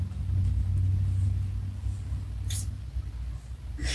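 Low steady hum, with a single short crisp snap of a playing card laid on the glass table about two and a half seconds in, and a burst of breathy laughter right at the end.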